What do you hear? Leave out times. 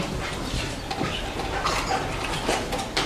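Knife and fork tapping and scraping on a small plate as toy food is cut, many light irregular clicks.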